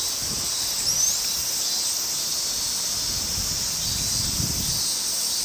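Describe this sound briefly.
Steady high-pitched insect drone with low rumbling wind on the microphone.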